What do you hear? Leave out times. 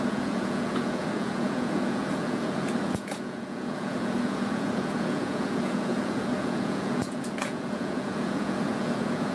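A steady low mechanical hum, with scattered light clicks and snaps from stems and scissors being handled.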